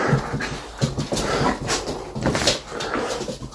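Australian Shepherd panting in uneven breathy bursts close to the microphone.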